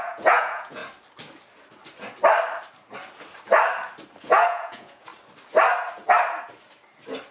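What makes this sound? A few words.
dog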